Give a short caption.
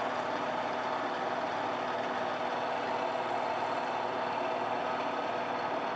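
A few light clicks as a drill is chucked.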